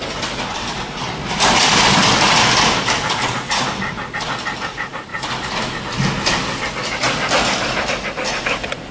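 A pit bull-type dog panting rapidly with its mouth open, loudest about two seconds in.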